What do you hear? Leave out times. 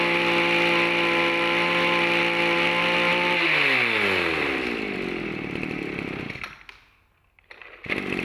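Echo 253 brush cutter's small 23cc two-stroke engine running on test.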